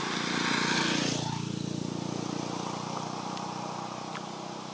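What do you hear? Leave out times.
A motor vehicle passing by on the road.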